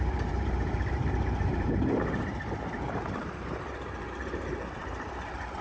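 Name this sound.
dump truck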